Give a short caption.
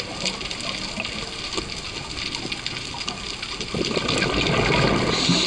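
Scuba diver breathing through a regulator underwater.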